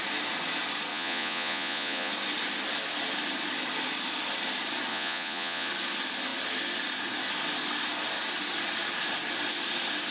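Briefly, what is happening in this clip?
Steady, unchanging machine whir with a hissy top end, from the motor-driven rig running a dry blade-pitch test on a Kaplan turbine hub.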